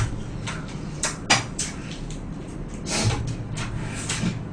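Eating sounds at a table: scattered short clicks and crunches of fried chicken being bitten and chopsticks against boxes and dishes, with a longer rustle about three seconds in.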